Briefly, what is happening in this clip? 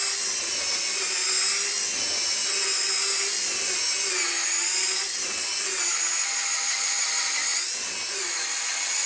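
Bosch EasyCut 12 cordless NanoBlade mini chainsaw cutting through a thick block of hardwood, which the user takes for oak. The motor and chain give a steady whine with a slightly wavering pitch, working hard under the load.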